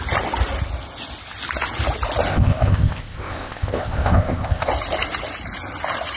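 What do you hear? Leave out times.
Water sloshing and dripping as a landing net is lifted out of a loch, with wind rumbling on the phone microphone and scattered handling knocks.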